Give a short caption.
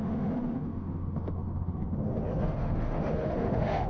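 Space-sound audio presented as planet Mercury's electromagnetic waves converted into sound.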